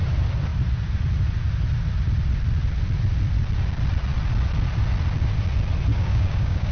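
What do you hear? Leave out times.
A loud, steady low rumble with an even hiss over it.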